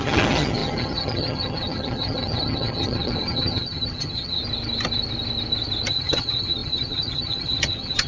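Isuzu truck diesel engine cranked and firing about half a second to half a second in, then idling steadily with a high-pitched squealing whine over the engine's rumble.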